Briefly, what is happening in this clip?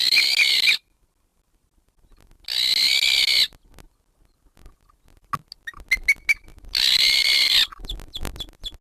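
Booted eagle calling.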